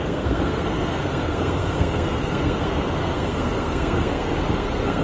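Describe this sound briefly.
R179 subway car heard from inside while running.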